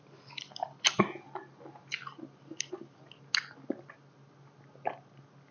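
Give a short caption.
A person chewing mouthfuls of spicy pork curry and rice.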